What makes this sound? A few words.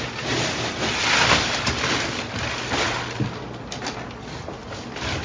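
plastic wrap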